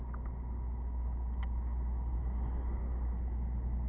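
Road traffic on a city street: cars passing close by with a steady tyre-and-engine rumble, growing louder toward the end as a pickup truck drives past.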